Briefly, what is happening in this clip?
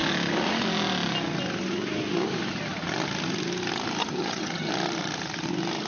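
A procession of motorcycles riding slowly past, a touring trike, sport bikes and cruisers, their engines running loud with pitch rising and falling as riders rev, under a constant mix of people's voices.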